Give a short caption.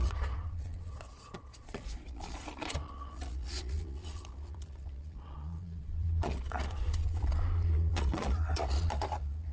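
Plastic air-intake ducting and trim being pulled off and handled: a run of clicks, knocks and scrapes.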